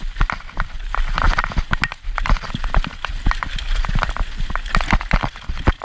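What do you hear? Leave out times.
Mountain bike clattering down a rocky, rooty trail: a rapid, irregular run of sharp knocks as the tyres, suspension and drivetrain hit rocks and roots, over a low rumble of wind on the microphone.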